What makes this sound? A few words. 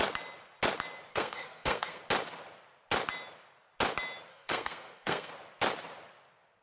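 rifle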